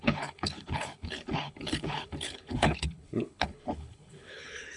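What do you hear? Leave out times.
Half-inch drive ratchet clicking and its socket knocking on a hydraulic pilot filter canister as the filter is worked to break it loose.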